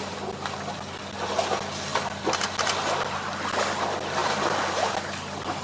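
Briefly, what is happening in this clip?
Elephant herd drinking and wading in a waterhole: water splashing and sloshing on and off, with clusters of sharp clicks, over a steady low hum.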